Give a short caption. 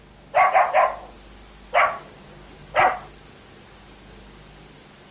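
Dogs barking.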